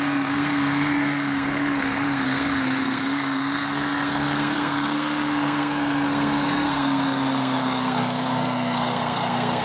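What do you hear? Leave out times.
Turbocharged diesel pickup engine at full throttle pulling a sled.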